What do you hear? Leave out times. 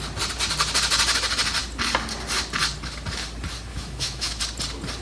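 Large paintbrush scrubbing thick gray paint across a canvas in broad back-and-forth strokes.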